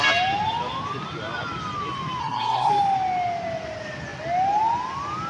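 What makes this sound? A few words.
siren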